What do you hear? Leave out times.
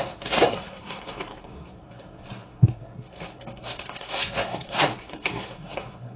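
Foil trading-card pack wrappers crinkling and tearing open as the cards are pulled out and handled, with several sharp taps of cards or packs against the desk.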